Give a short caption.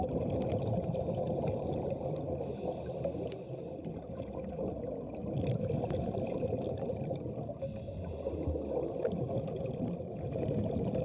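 Muffled underwater sound through a camera's waterproof housing: scuba divers' exhaled air bubbling and rumbling, swelling and fading, with a steady hum underneath.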